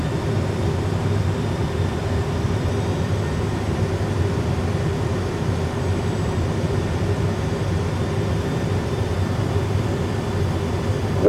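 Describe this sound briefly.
Steady cockpit rumble and hum of an Airbus A320 full flight simulator, its sound system playing engine and airflow noise on an approach with one engine out.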